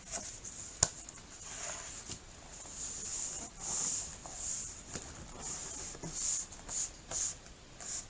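Hands handling an open paperbound book on a desk: two sharp taps in the first second as it is set down, then a series of soft paper swishes as palms rub across its pages to press them flat.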